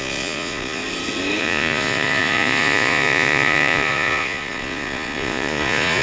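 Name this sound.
scooter engine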